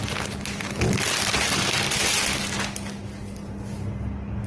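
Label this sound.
plastic packaging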